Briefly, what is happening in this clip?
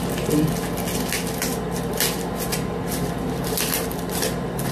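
Thin clear plastic bag crinkling in irregular crackles as a router unit is pulled out of it.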